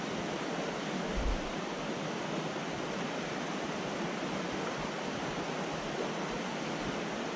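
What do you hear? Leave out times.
Fast-flowing mountain trout stream rushing steadily over a shallow rocky riffle.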